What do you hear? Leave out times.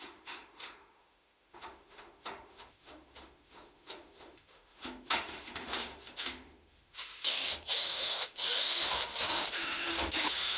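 Cordless drill boring into the sheet-steel frame of a PC case.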